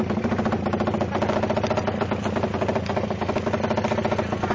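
Tuned Honda drag-race motorcycle engine idling loudly and steadily, with a rapid, even firing beat.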